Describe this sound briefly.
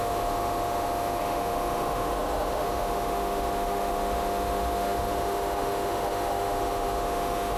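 Steady electrical mains hum with a buzzy stack of overtones, holding at an even pitch and level without change.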